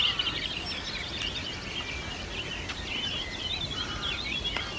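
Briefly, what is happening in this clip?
Dawn chorus: many songbirds singing at once, a faint, dense tangle of overlapping songs, trills and chirps.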